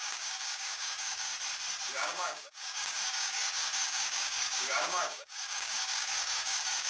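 Boosted recording hiss played in a loop three times, each pass carrying a short, faint voice-like sound near its end. It is presented as a disembodied voice saying "Margaret".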